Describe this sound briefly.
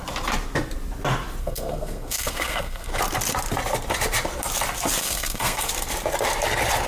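A cardboard box being handled and its twine ties cut with worn scissors: irregular rustling and scraping of cord and cardboard.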